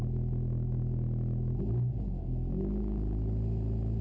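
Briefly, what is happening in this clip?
VW Golf GTI 16V rally car's four-cylinder engine running loud and steady while the car stands still, heard from inside the stripped cabin.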